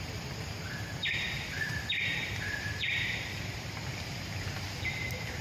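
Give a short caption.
Forest ambience.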